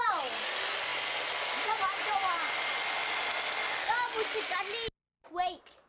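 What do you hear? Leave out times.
Electric jigsaw running steadily, its blade sawing into a large raw pumpkin.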